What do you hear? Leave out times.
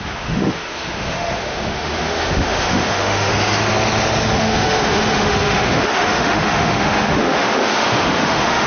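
Road traffic moving through an intersection.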